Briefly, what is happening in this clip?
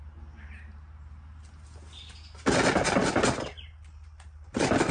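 Cordless polisher with a foam pad spinning inside a Lake Country System 4000 pad washer, the washer's pumped water jets splashing into the spinning pad to clean it. Two short bursts come first.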